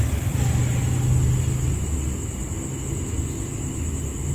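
Low, steady rumble of a distant Hitachi diesel-electric locomotive approaching the station, a little louder in the first two seconds, with a thin steady high-pitched whine over it.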